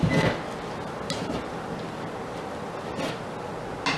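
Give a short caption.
A hand screwdriver working a screw into drywall.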